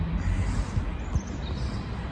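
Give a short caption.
Outdoor ambience on a station platform: a steady low rumble.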